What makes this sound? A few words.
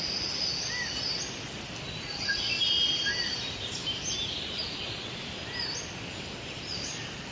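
songbird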